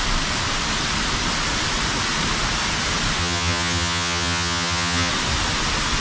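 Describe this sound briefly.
A steady, even hiss of water, with a low rumble that comes and goes underneath.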